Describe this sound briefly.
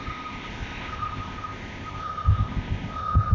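Backup alarm of a CAT 730 articulated dump truck beeping steadily at an even pace over the rumble of its diesel engine, the truck backing up to be loaded.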